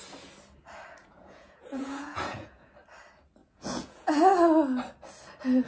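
A person gasping and sucking in air through the mouth, then drawn-out wavering whimpering cries about four seconds in, a reaction to the burn of very spicy ramen.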